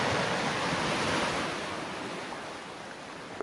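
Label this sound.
ocean waves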